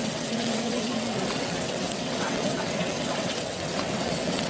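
Salmon fillet frying in a pan of hot oil on a gas burner: a steady sizzle.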